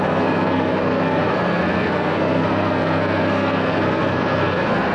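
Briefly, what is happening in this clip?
Car engine running steadily.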